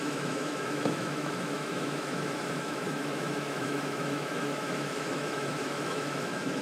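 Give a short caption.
Steady mechanical hum with a constant whine over an even rushing noise, pitch unchanging throughout.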